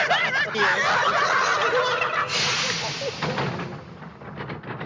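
Several men whooping and hollering excitedly. About two and a half seconds in, a crowd takes over cheering and clapping, then fades down.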